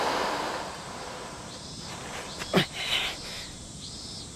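Outdoor ambience with an insect chirping in a steady rhythm, about one call every 0.8 s. Over the first second a rush of noise fades away, and a short falling swish comes near the middle.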